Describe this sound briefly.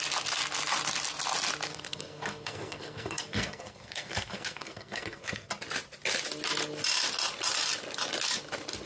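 Hard plastic toy parts clicking, knocking and rattling as they are handled and snapped together.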